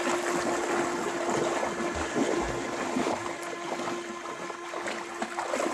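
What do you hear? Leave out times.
Radio-controlled jet boat's motor whining on the water.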